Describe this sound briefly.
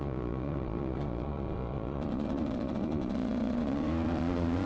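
1981 Husqvarna 430CR two-stroke single-cylinder motocross engine under way, revving up hard and easing off through the gears, with four strong rising runs. The engine has a rejetted carburettor, a new piston and a repacked muffler.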